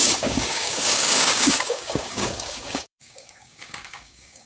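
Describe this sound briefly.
Plastic bags crinkling and rustling as they are dropped and piled onto a wood hearth.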